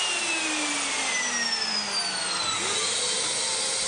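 Workshop vacuum extractor running with a steady hiss, while a motor's whine falls slowly in pitch over about three seconds.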